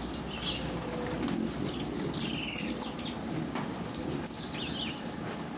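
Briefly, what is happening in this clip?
A busy chorus of small birds chirping: many short, high, downward-sliding chirps and squeaks overlapping without a break.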